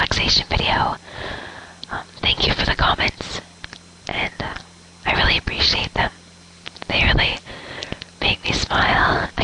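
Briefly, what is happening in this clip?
A person whispering, speaking in short bursts throughout, with a faint steady low hum underneath.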